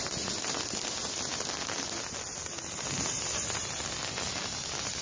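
Ground firework fountain spraying sparks: a steady, dense hiss with fine crackling.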